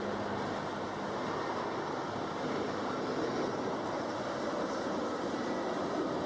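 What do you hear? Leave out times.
Airbus A320-214 jet engines, CFM56 turbofans, landing on a rain-soaked runway, blended with the steady rush of heavy rain.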